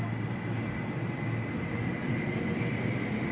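Electric S-Bahn commuter train at the platform: a steady low hum with a thin high whine above it. About two and a half seconds in, a fainter tone begins to rise as the train starts to move off.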